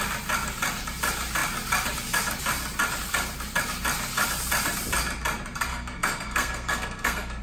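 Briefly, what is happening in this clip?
Shih Tzu drinking from the metal nozzle of a dog water bottle.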